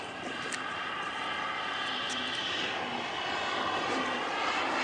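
Turbine of a Sebart Avanti S RC model jet whining steadily in flight, growing louder as the jet comes closer.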